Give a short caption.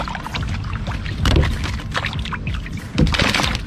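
Handling noises in a fishing kayak.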